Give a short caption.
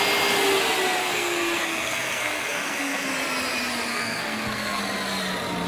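Table saw spinning a 10-inch Freud glue line rip blade freely at full speed with a steady whine.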